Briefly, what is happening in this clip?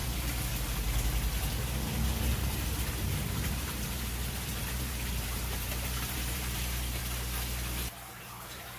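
Water splashing steadily into a koi tank, a continuous rushing patter over a steady low hum.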